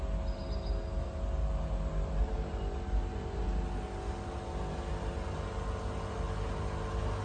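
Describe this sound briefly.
Samsung Ecobubble front-loading washing machine running mid-cycle: a steady low rumble with a steady hum as the pump drains the soapy wash water out through the hose.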